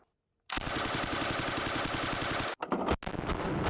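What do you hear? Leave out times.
Soviet DP-27 light machine gun firing full-automatic bursts of 7.62x54R, a rapid run of shots.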